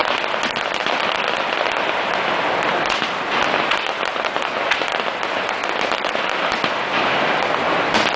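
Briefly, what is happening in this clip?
Fireworks display: a rapid, continuous run of pops and crackles over a steady rushing noise.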